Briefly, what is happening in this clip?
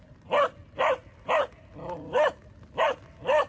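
Border collie barking on a silent cue: a quick run of about eleven sharp barks, a single bark.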